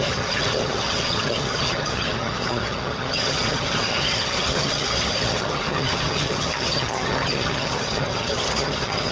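Handheld shower sprayer running steadily, water spraying onto an Old English Sheepdog's long coat and draining into the bathtub as the conditioner is rinsed out. A brief sharp knock or splash is heard about two-thirds of the way through.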